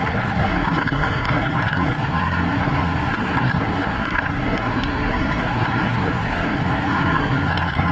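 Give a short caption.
BMW F800GS parallel-twin engine running steadily under way, heard close up on the moving bike, with wind and tyre noise under it.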